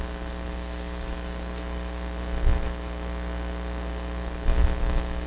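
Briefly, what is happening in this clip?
Steady electrical mains hum.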